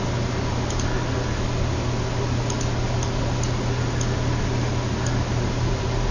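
Computer mouse clicking: about seven faint, sharp clicks spaced irregularly, over a low steady hum.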